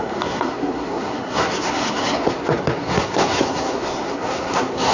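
Hands working a thin sheet of rolled crostoli dough on a floured marble worktop: soft rubbing and rustling, with a quick run of light taps and pats about two to three seconds in as the sheet is pressed flat.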